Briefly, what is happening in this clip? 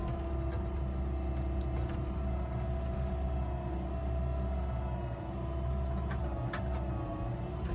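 Excavator running steadily while digging a ditch, its bucket crunching and cracking through soil.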